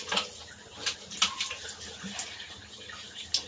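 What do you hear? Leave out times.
Water splashing and dripping onto a tiled floor as a wet Shih Tzu is bathed by hand: light, scattered splashes and drips.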